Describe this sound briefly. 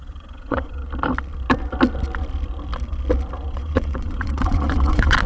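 Wind buffeting the microphone of a camera mounted on a moving mountain bike, with the bike's rattling and knocking over rough dirt trail.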